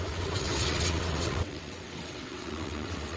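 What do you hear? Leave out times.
Komatsu D31P crawler bulldozer's diesel engine working, a steady low drone mixed with track and machine clatter that swells now and then.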